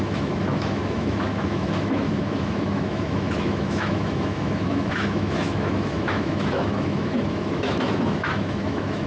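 Indesit IDC8T3 condenser tumble dryer running mid-cycle: a steady hum from the motor and turning drum, with irregular clicks and knocks as the load tumbles, a cluster of them near the end.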